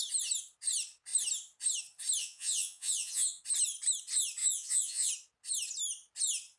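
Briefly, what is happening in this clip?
Fledgling munias begging for food.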